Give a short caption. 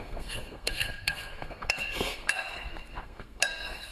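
Close-miked eating of wide chili-oil noodles (youpo mian): chopsticks clinking and scraping against a stoneware bowl.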